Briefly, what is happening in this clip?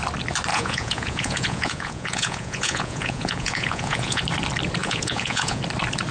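Three-week-old Labrador retriever puppies lapping and slurping milky food from a stainless steel puppy feeding saucer: a dense, irregular patter of small clicks from several mouths at once.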